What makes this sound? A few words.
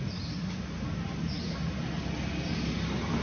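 vehicle engine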